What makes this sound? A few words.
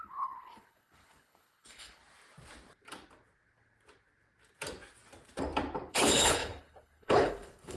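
cordless drill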